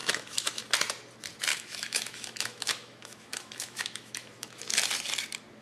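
Used adhesive lint-roller sheet being crumpled up to throw away: a run of irregular crinkling and crackling clicks that stops about five and a half seconds in.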